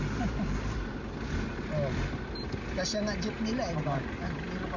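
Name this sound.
jeepney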